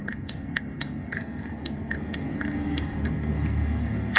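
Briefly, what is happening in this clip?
Sticks of dry chalk clicking as they are handled.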